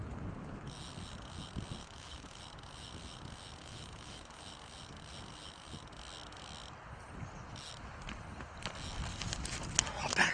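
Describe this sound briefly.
Wind rumbling on an unattended microphone outdoors, under a steady hiss.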